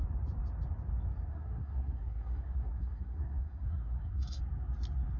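Low, steady rumble of a distant diesel-electric freight locomotive backing slowly into the yard. Two short, high chirps come a little past the middle.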